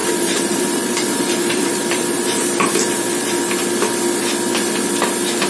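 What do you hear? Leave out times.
A spatula scraping thick, mayonnaise-like garlic sauce out of a blender jar.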